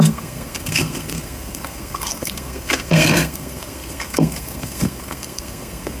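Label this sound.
spoon on plate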